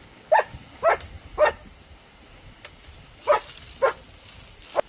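A dog barking: three short barks, a pause of about two seconds, then two more, followed by two sharp clicks near the end.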